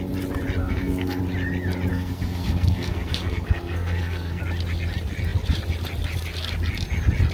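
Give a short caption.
A flock of Canada geese, goslings and mallard ducks calling as they graze: goose honks and duck quacks over many short clicks.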